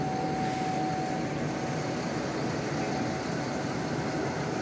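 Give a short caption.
Large diesel bus engine idling steadily.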